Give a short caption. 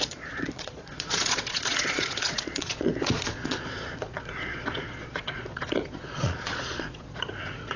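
A person chewing a bite of a strawberries and cream chocolate bar close to the microphone: a steady run of short clicks and smacks from the mouth.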